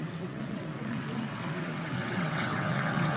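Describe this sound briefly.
Engines of 570-class UTVs running in an off-road race, over a steady droning hum.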